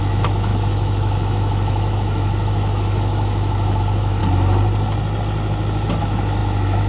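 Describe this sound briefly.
JCB backhoe loader's diesel engine running steadily with a low drone as the machine works through the shallow pond.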